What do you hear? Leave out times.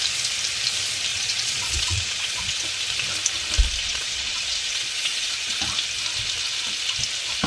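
Butter melting in hot olive oil in a large pan, sizzling steadily.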